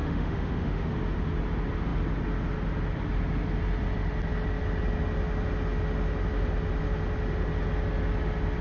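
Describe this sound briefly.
Parked semi trucks' diesel engines idling: a steady low rumble with a faint steady whine above it.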